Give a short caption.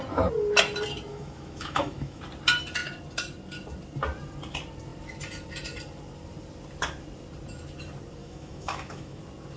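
Metal kitchen tongs clinking and clattering against a ceramic serving dish and a frying pan as boiled mud crab pieces are moved into the pan.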